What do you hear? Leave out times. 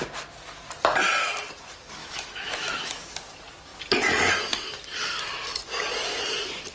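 Cutlery and dishes clinking and scraping at a meal, with many short clicks and knocks scattered through.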